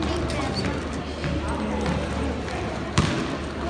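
A basketball bouncing on a hardwood gym floor, with spectators talking in the stands; one louder thud about three seconds in.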